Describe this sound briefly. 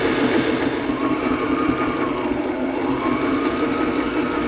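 Sailrite LS-1 walking foot sewing machine running steadily, stitching cording into heavy corduroy.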